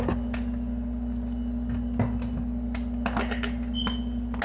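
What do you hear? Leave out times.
Scattered light clicks and knocks of spice containers being handled and set down.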